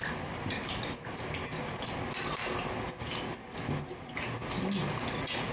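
Cutlery clinking and scraping against plates and bowls during a meal: scattered light clicks at irregular intervals.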